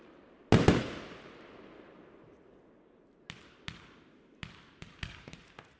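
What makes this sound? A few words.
fireworks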